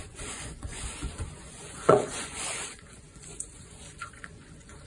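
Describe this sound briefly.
Metal fork stirring thick instant curry rice in a paper cup, working the curry roux into the rice: a run of small soft clicks and scrapes.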